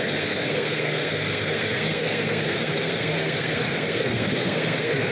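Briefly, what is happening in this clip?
Steady rushing of a shallow stream's flowing water.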